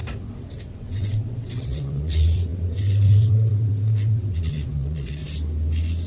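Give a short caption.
A Vikings Blade Chieftain double-edge safety razor scraping through stubble on the upper lip in about a dozen short strokes, shaving against the grain. A low rumble runs underneath.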